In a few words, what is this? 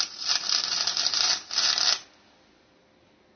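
welder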